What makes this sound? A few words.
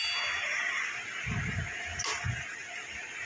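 screwdriver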